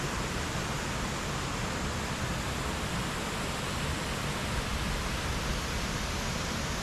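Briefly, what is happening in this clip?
Small waterfall pouring over a rock ledge into a creek: a steady, even rush of water with no break.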